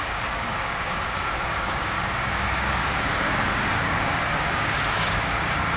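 Steady rumble of passing road traffic, a little louder from about two seconds in, with a couple of faint clicks in the second half.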